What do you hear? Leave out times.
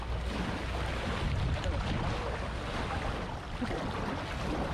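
Shallow seawater sloshing and splashing around wading legs and a hooked shark being brought into the shallows.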